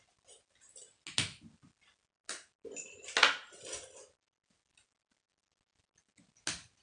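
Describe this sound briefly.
K'nex plastic rods and connectors clicking and snapping together as they are fitted by hand, in irregular sharp clicks.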